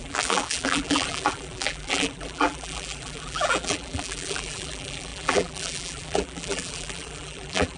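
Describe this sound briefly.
Fingers squishing and pressing pink butter slime in a plastic tub, giving irregular small pops and crackles, the sizzles of an airy, fluffy slime.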